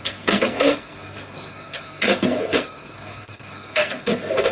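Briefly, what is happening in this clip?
Kitchen clatter as a spoon scoops froth off a jug of jelly at the sink: irregular clusters of sharp clicks and knocks of a spoon against the jug and small plastic pots.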